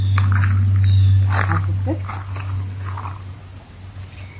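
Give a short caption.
Insects trilling steadily in two high, even tones, with a low rumble beneath. Short stretches of quiet voice and a single sharp click come through over them.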